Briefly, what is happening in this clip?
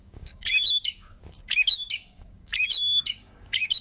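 A caged prenjak kepala merah calling loudly and without let-up.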